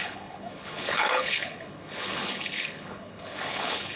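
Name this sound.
squeegee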